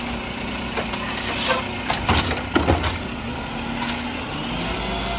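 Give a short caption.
Volvo-cab automated side-loader garbage truck at work: the engine hum rises and falls with a hydraulic whine as the arm lifts a trash cart and tips it into the hopper, with several loud bangs of the cart being shaken out and set back down.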